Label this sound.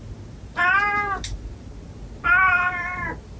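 cat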